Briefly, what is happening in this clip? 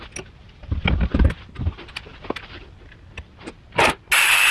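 Small clicks and clinks of tools and a bleed hose being fitted at a brake caliper's bleeder screw.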